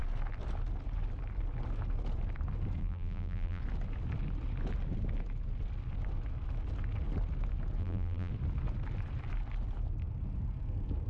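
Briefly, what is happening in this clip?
Wind buffeting the microphone of a camera on a moving bicycle.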